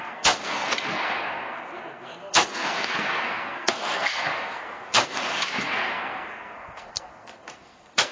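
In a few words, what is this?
rifle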